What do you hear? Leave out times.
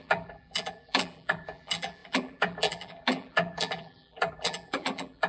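Ratchet wrench clicking in quick runs of strokes on a bolt inside a baler's bale chamber, with a metallic ring.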